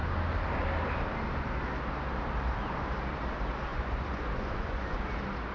erkrath, neandertal, talstrasse, durchgangsverkehr
strassenverkehr der tal durchfahrtsstrasse, morgens
soundmap nrw: social ambiences/ listen to the people - in & outdoor nearfield recordings, listen to the people